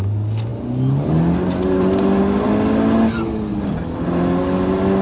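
Honda Civic Type R FK8's ECU-tuned, cat-deleted turbocharged four-cylinder under hard acceleration, heard from inside the cabin. The engine pitch climbs steadily, drops suddenly at an upshift a little over two and a half seconds in, then climbs again in the next gear.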